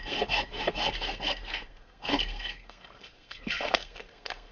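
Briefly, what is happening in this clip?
Hand saw cutting through wood with quick, even strokes.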